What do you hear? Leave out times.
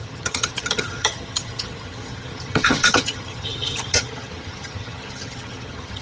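Spoons and ceramic bowls and plates clinking and tapping during a meal, in scattered clicks.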